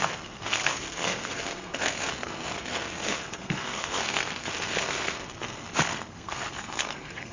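A bag being opened and rummaged through by hand, a continuous crinkling rustle with short sharp crackles, easing off near the end.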